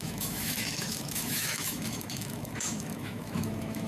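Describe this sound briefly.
Teppanyaki cooking on a steel griddle: metal spatulas clink and tap on the hot plate while food sizzles.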